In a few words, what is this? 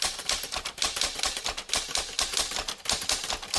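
typewriter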